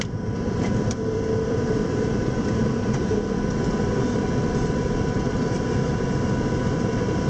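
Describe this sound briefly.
Steady, loud cockpit noise inside an Antonov An-225 Mriya.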